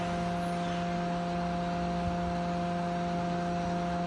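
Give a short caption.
Hydraulic container tilter's power unit running with a steady mechanical hum.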